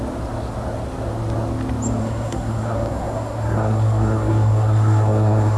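Low, steady engine drone with a few fainter higher tones above it, growing louder from about four seconds in as it draws nearer.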